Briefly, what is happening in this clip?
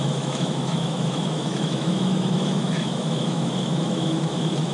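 A small bass splashing at the surface while hooked on a Chug Bug topwater popper.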